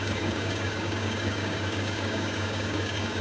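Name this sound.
lathe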